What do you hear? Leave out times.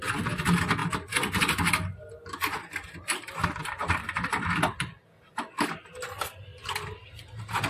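Irregular clicking, tapping and rattling of a thin metal wire poked and worked into the gap of an aluminium sliding window frame, trying to release the stuck window.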